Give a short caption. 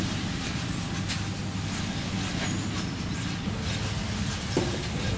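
A steady, dense low rumble with no clear rhythm or pitch.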